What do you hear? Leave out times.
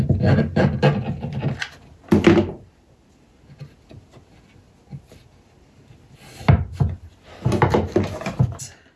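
Handling noises from hot-gluing cotton fabric onto a wooden board: the fabric rubbing as it is pulled tight, hands pressing on the wood, and several sharp knocks of the glue gun and hands on the wood and workbench.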